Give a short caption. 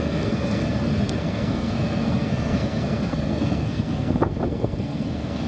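Komatsu crawler dozer's diesel engine working steadily under load as it pushes ash and burnt debris.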